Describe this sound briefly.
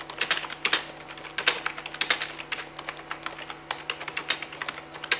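Fast, irregular typing on a computer keyboard.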